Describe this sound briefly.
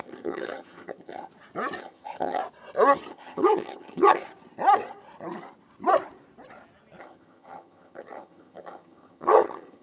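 Large Pakistani bully dog barking repeatedly in bursts of short, deep barks.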